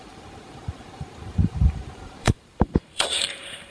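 A .22-250 Remington rifle firing a shot about two and a half seconds in: a loud, sharp report. A second sharp crack follows less than a second later and trails off in an echo.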